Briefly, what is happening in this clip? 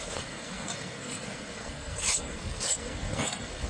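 Steady rush of a stream running over rocks, with a series of short, sharp scrapes and clinks of a steel knife blade spread through.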